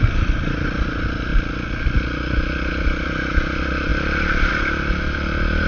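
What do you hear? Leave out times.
Yamaha WR250F's single-cylinder four-stroke engine running under way, its pitch rising and falling repeatedly as the throttle opens and closes over the rough track.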